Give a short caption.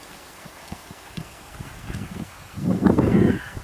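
A horse moving on a soft arena surface.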